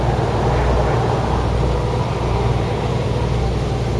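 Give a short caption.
Steady low engine drone.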